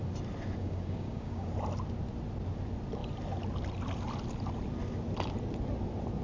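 Steady low hum of a running engine, likely a boat motor in the harbour, with a few small splashes and clicks about two to five seconds in as a hooked fish is handled at the water's edge.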